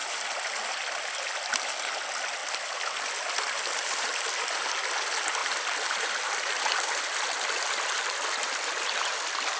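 Shallow floodwater from the overflowing Assiniboine River running steadily through grass and over stones in a roadside ditch.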